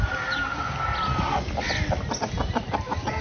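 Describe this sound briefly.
A flock of chickens clucking.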